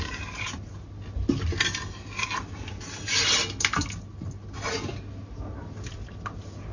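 Light kitchen clatter of pots, lids and utensils, a few scattered knocks and scrapes with a longer noisy burst about three seconds in, over a steady low hum.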